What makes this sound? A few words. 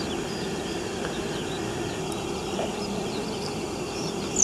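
bird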